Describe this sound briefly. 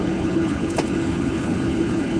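Boeing 777's jet engines running at taxi power, heard from inside the passenger cabin.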